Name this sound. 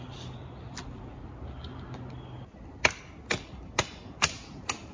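tool strikes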